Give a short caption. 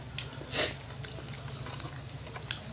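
People eating with spoons and forks off banana leaves: scattered short clicks, smacks and chewing noises.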